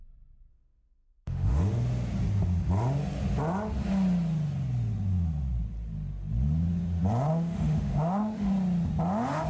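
Infiniti FX35's 3.5-litre V6 revved repeatedly at standstill through its upgraded exhaust with tuned mufflers, loud. The engine speed rises and falls in about eight quick blips and a couple of longer pulls. It starts suddenly after a quiet first second and a half.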